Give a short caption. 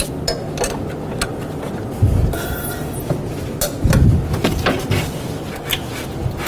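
A wrench clicking and clinking against the steel nuts of a radiator fan clutch as they are snugged down, in scattered irregular taps with short quiet gaps between.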